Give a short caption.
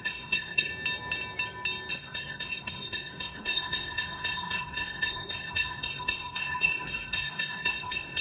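Vehicles rushing past a railway level crossing as the boom gate rises.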